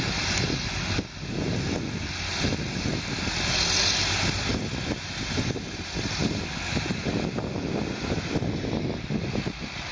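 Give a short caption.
Steady low vehicle and engine rumble with wind buffeting the microphone, and a faint steady high whine running above it.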